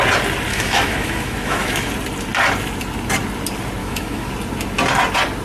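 Skillet of Alfredo sauce and spinach sizzling gently on the stove, with a few short scrapes and taps of a utensil against the pan, the clearest about two and a half seconds in and near the end.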